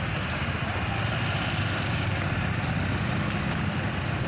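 Engines running steadily with a low rumble: a Hyundai wheeled excavator on the demolition site and a motorcycle close by.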